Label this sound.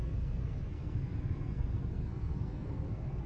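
ambient noise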